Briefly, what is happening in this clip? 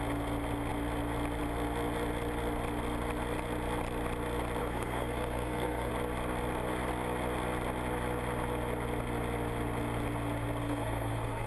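Kawasaki Ninja 250R parallel-twin with a Dan Moto aftermarket exhaust running at a steady cruise, with wind rush over the bike-mounted camera.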